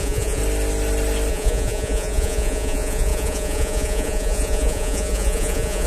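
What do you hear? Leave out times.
Aquarium pump or filter running with a steady hum and a soft wash of moving water.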